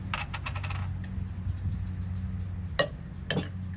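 Tableware clinking as food is served: a quick run of light clinks near the start, then two sharper clinks of spoon on ceramic or glass about a second from the end, over a steady low hum.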